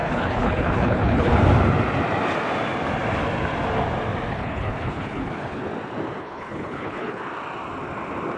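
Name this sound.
jet aircraft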